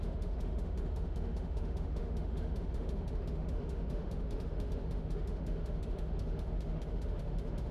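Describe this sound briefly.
Diesel locomotive engine idling: a steady, even low rumble that does not rise or fall.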